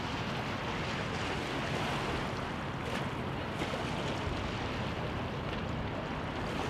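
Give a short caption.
Steady riverbank ambience of a passing river boat's low engine drone, with wind buffeting the microphone and water movement.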